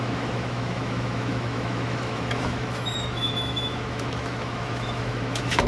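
A steady machine hum with a low drone, and two sharp knocks near the end.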